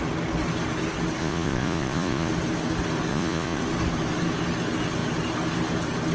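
Steady mechanical hum with a few low held tones over an even hiss, and a brief high hiss just before the end.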